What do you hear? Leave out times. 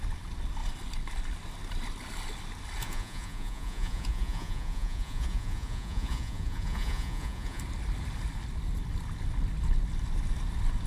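Ocean surf washing and splashing against the rocks of a stone jetty, with wind buffeting the microphone in a steady low rumble and a few faint clicks.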